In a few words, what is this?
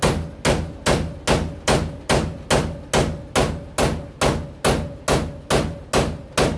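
hammer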